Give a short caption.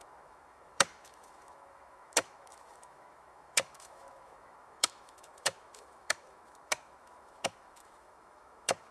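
Hatchet chopping into a wooden stake resting on a log.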